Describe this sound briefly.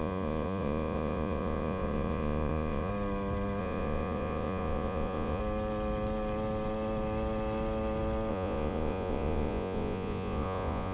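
Tomos XL 45 moped's small two-stroke engine running through a Tecno Bullet exhaust.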